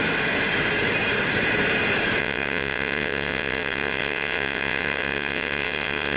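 Original green-livery 25G passenger coaches of a China Railway train rolling past: a steady noise of wheels running on the rails, with faint steady tones over it.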